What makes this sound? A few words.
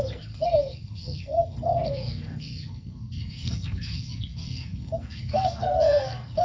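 dove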